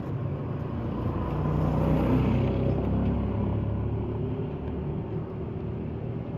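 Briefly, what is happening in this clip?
A motor vehicle's engine passes over a steady background of traffic.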